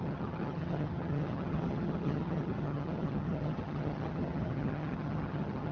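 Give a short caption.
Steady wind noise buffeting the microphone, over the rumble of a car driving at speed on a paved road.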